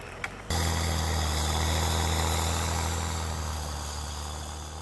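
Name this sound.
chainsaw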